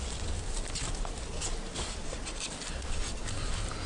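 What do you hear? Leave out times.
Carving knife shaving the bark off a wooden stick in repeated, irregular scraping strokes, the bark peeling away in long strips.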